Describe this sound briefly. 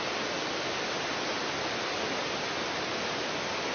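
Taughannock Creek pouring over a wide cascade of low stepped rock ledges: a steady, even rush of falling water.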